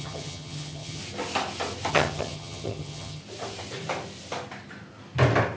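Handheld whiteboard eraser wiping across a whiteboard in a series of brisk rubbing strokes, with a louder stroke near the end.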